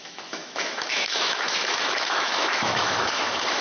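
Audience applauding: a few scattered claps at first, filling out within the first second into steady applause.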